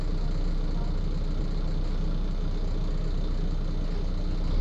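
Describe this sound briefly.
Diesel engine of a Volvo ALX400 double-decker bus, heard from inside on the upper deck, running steadily at what sounds like idle.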